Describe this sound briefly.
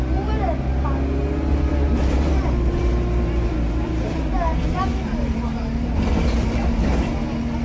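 Bus engine running and road rumble heard from inside the passenger cabin.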